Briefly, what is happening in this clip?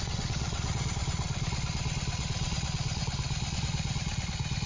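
BMW R18's big boxer twin idling steadily through a custom exhaust built to bring out the bass, with a deep, even pulse.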